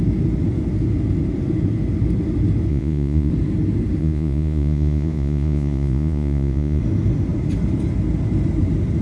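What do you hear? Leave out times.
Steady jet airliner cabin noise heard from a window seat of a Boeing 737 on approach with its flaps extended: a constant low rumble of engines and airflow, with a faint steady whine above it.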